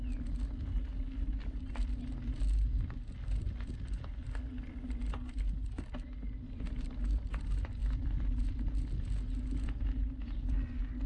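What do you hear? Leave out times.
Bicycle being ridden along a canal towpath: continuous tyre rumble with a steady low hum and a stream of small rattling clicks, over a heavy low rumble from wind and vibration at the camera.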